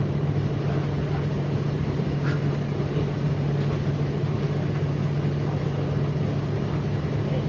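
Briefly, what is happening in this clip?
Indesit IDC8T3 8 kg condenser tumble dryer running mid-cycle: a steady motor and fan hum with a constant low drone, and a few faint ticks.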